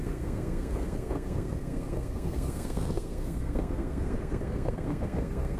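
Wind buffeting the microphone on a moving motorcycle, with the bike's engine running steadily underneath at a cruise.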